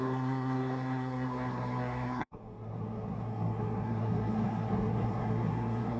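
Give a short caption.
Small Mercury tiller outboard motor running steadily under way, pushing the boat along.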